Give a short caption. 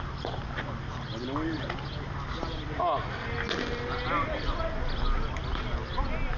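Players' voices calling across an open softball field, faint and scattered.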